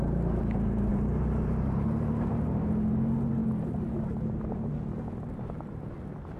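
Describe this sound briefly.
Vehicles passing on a snow-covered city street.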